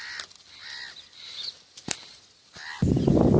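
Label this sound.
crow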